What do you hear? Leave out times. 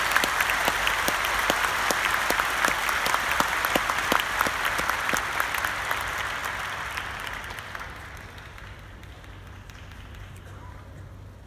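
Large arena audience applauding in two long swells.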